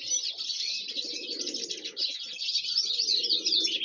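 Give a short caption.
Aviary songbirds, a chaffinch among them, chirping and singing in a dense, almost unbroken high chorus.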